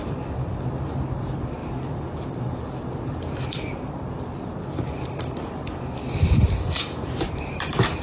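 Hands handling a Suunto Ocean watch: scattered small plastic clicks, then about two-thirds of the way through a brief rustling scrape ending in a sharp click as the protective film is peeled off the display. A few more clicks and a short rustle follow.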